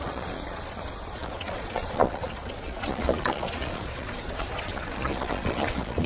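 A suspended bundle of logs hauled along a cable logging skyline: a steady rushing noise with scattered cracks and knocks of wood.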